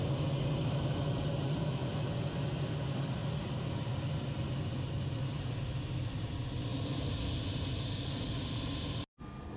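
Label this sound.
helicopter turbine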